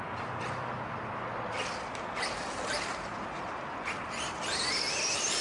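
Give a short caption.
Brushless electric motor of a Traxxas X-Maxx RC monster truck running on a dirt track.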